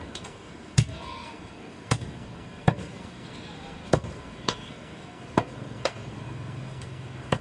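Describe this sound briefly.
Heavy cleaver chopping goat meat and bone on a wooden log chopping block.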